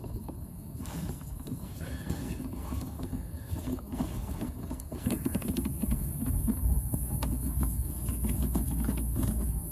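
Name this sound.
handling noise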